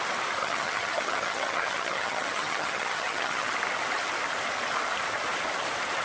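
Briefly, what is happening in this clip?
Creek water running over rocks, an even, steady rushing.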